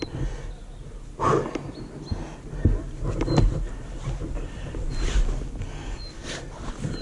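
A dirt-bike rider's heavy breathing while straining to push and lift a fallen bike, in irregular gasping surges. Scuffs and sharp knocks from the bike and boots come a few times.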